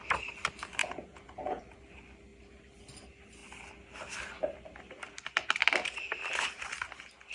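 Pages of a picture book being handled and turned, with scattered soft clicks and paper rustles and a denser burst of rustling about five and a half seconds in as a page goes over. A faint steady hum sits underneath.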